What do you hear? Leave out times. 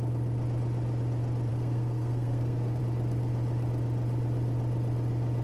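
ACME Engineering & Manufacturing Corp. ceiling exhaust fan running, a steady low hum with the whir of the fan over it.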